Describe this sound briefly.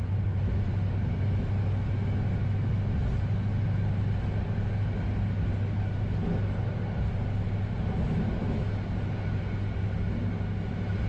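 BART legacy-fleet Rohr B2 rapid-transit car running, its Adtranz 1507C traction motors giving a steady low hum over the rumble of wheels on rail.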